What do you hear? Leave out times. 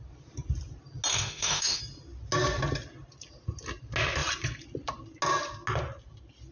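Metal kitchenware clinking and clattering against a stainless-steel cooking pot in short, irregular knocks and scrapes, some with a brief metallic ring.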